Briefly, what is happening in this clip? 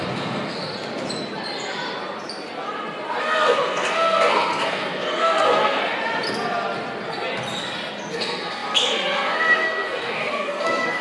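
Basketball being dribbled on a hardwood gym floor, with shouting and chatter from players and spectators echoing in a large gymnasium.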